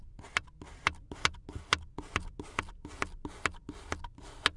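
A knife chopping down through a block of kinetic sand again and again, dicing it into cubes. About a dozen short, crisp cuts come at a steady pace of roughly two a second.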